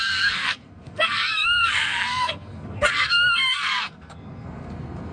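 A young girl's voice screeching three long, high-pitched calls in imitation of a bird's cry, each lasting a little over a second with short gaps between.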